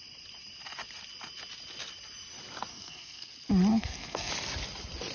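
Knife cutting through the thick stems of bolete mushrooms in soil, with light rustling and crackling of dry bamboo leaf litter. A short wavering voice-like sound comes about two-thirds of the way in, followed by a sharp click.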